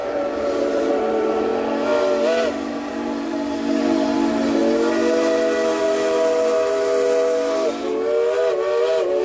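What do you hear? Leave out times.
Steam whistles of Shay geared steam locomotives blowing long, loud, overlapping blasts, several chime tones at once. The higher notes start and stop several times with a wavering, bending pitch as the valves are worked.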